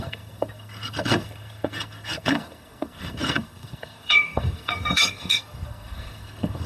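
Drawknife shaving a wooden tool handle: a run of short scraping strokes, about two a second, taking the last wood off the end so it fits tightly into the tool. A little past four and five seconds in, two sharp clinks with a brief ringing tone.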